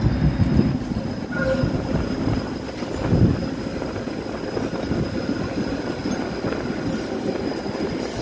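A two-car tram rolling past close by, its wheels rumbling steadily on the rails, with a brief wheel squeal about one and a half seconds in and a louder knock from the wheels on the track a little later.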